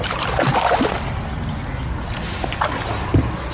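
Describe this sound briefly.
A hooked tench splashing and thrashing at the surface while it is played on a rod, giving repeated sudden splashes.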